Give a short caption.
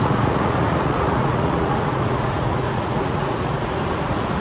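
Small waves breaking and washing up a sandy beach, a steady rushing surf noise, with a low hum underneath.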